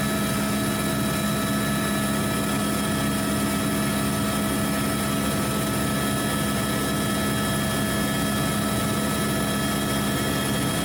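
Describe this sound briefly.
Helicopter cabin noise in flight: a loud, steady engine and rotor drone with several steady high whining tones over it.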